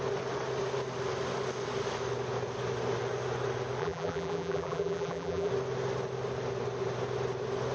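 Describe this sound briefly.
Hovercraft engine and propeller running steadily at speed, a constant loud drone at an even pitch.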